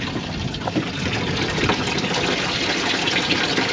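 Steady rush of gushing water that starts abruptly and grows slightly louder.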